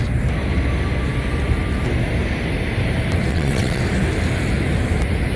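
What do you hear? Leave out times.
Steady low outdoor rumble, mostly deep bass, with a few faint clicks early on.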